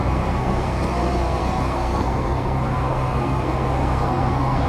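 Steady low engine hum and road-traffic noise heard from inside a car, with no sudden impacts.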